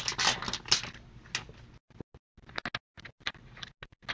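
Foil wrapper of a trading-card pack crinkling as it is torn open for about the first second, then a scatter of light clicks and flicks as the cardboard football cards are thumbed through.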